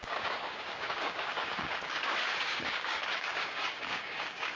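Dense crackling and rustling of dry leaf litter as a wild boar forages through it, starting abruptly about a quarter second in.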